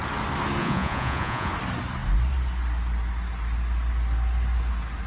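Road traffic: a steady hiss of vehicles with a low engine hum. About two seconds in it changes abruptly to a deep, steady rumble heard from inside a car.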